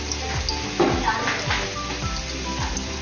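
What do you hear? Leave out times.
Chopped onions sizzling in hot oil in a wok, stirred with a wooden spatula that scrapes and knocks against the pan now and then.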